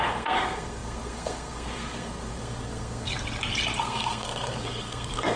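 Two glass clinks, then cooking liquid poured from a glass bowl into a glass measuring cup, running for a couple of seconds, and another clink near the end.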